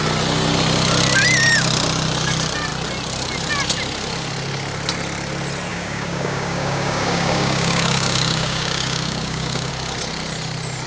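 Quad bike engine running steadily at low speed while towing a barrel train over gravel, growing louder about one and a half seconds in and again about seven and a half seconds in as it passes close.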